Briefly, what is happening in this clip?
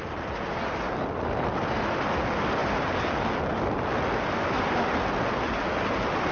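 Steady wind buffeting the camera's microphone, from the airflow of a descent under a parachute canopy.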